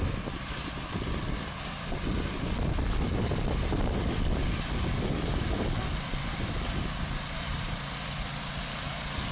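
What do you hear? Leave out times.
Semi truck and belt conveyor machinery running steadily while a belt trailer unloads gypsum onto a conveyor feeding a rail hopper car.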